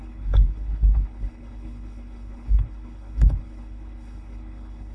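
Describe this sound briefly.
Several scattered clicks of a computer mouse and keyboard being worked, each a sharp click with a dull low thump, over a steady faint hum.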